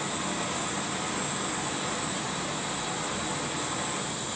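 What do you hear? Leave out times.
Gas brazing torch burning with a steady hiss while heating a steel joint for brazing, over the steady run of the hearth's extraction fans.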